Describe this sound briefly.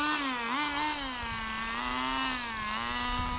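Kyosho FW06 1/10 nitro touring car's small glow engine running at high revs while the car is driven. Its pitch keeps dipping as the throttle is eased and climbing again under acceleration.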